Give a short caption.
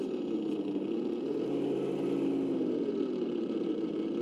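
Reely sound module in a 1:10 Traxxas TRX-4 Land Rover Defender crawler playing a simulated engine sound through its small speaker, the revs rising and falling again and again with the throttle.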